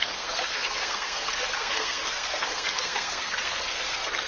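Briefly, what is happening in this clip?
A stream flowing steadily: an even babble of running water, flecked with small splashes and trickles.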